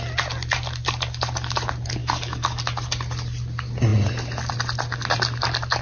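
Mother cocker spaniel licking and chewing at her just-delivered newborn puppy, clearing the birth membranes: a run of small wet clicks and smacks, over a steady low hum.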